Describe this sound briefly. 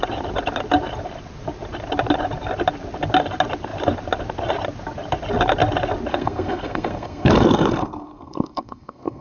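A Casio FR100 camera lowered on a fishing line: clicking and rustling above the water.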